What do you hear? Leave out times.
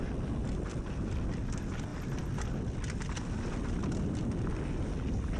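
Mountain bike descending a dirt forest singletrack at speed: wind buffeting the camera's microphone and tyres rolling over earth, with frequent sharp rattles and clacks from the bike over roots and rocks.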